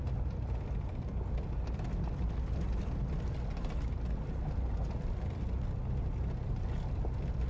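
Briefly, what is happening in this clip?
Vehicle engine running steadily while the tyres roll over a wet dirt and gravel road, heard from inside the cab, with a light patter of small ticks from the road surface.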